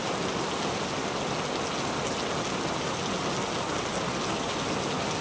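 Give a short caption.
Heavy rain falling steadily, a dense hiss of countless drops splashing.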